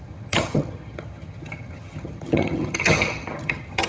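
A patterned paper blind bag torn open with one sharp rip about half a second in, followed by paper rustling and a few light clicks as wooden play-food pieces are tipped out onto a wooden table.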